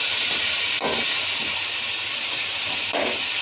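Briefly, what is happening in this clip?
Minced meat with onion and tomato frying in oil in a steel pot: a steady sizzle, with a steel spoon scraping and clinking against the pot as the mince is stirred.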